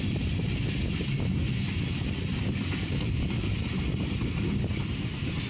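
Passenger train running along the track, heard from an open coach doorway: a steady loud rumble with fast, continuous clatter of the wheels over the rails.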